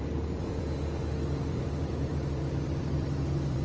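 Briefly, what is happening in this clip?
Plastic pipe extrusion line running.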